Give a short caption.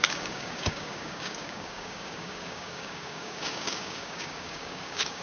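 Pestle knocking in a small clay mortar: irregular sharp knocks.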